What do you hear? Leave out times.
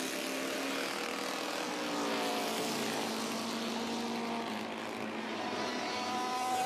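Vintage racing motorcycle engines running hard around a banked track, the engine note rising and falling as bikes accelerate and pass.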